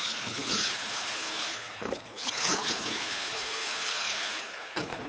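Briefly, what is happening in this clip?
Solid-axle R/C monster truck running hard, its electric motors and gears whining as it speeds up the ramps, with three sharp thuds as it lands and tumbles.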